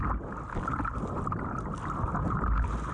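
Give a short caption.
Wind buffeting the microphone of a bow-mounted camera on a sit-on-top kayak, mixed with sea water splashing and slapping against the hull as it rides through waves.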